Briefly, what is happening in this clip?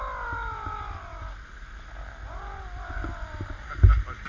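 Three long wailing tones, each sliding down in pitch, the last one the longest, over a low rumble.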